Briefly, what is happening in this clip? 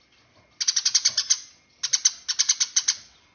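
Eurasian tree sparrow chattering.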